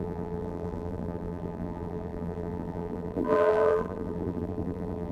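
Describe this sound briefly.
Onboard running noise of an Alstom Comeng electric suburban train at speed: a steady rumble of wheels on track with a faint whine from the traction motors that rises slowly in pitch.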